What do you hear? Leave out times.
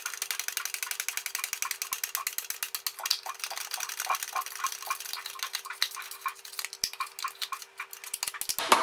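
Raw potato being sliced paper-thin on a Börner V-slicer mandoline with its hand guard: repeated scraping strokes of the potato across the blade.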